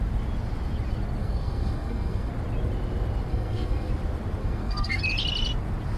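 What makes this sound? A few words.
bird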